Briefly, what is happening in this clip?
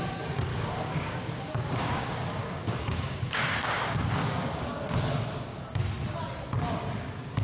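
Basketballs bouncing irregularly on a hardwood gym floor during a drill, with scattered voices of players in the background.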